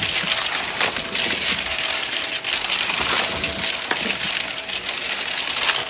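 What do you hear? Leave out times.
Upright vacuum cleaner running over carpet, sucking up glittery debris that clatters and rattles through the head in quick, dense clicks, with a faint steady whine in the background.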